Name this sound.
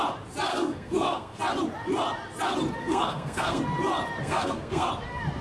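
shouting group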